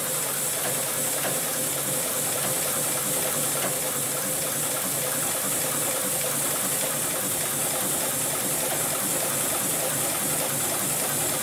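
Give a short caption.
Hightex 7273 PLK programmable computerized bartacking sewing machine stitching a pattern through thick folded rope, its needle mechanism running steadily at an even rapid pace.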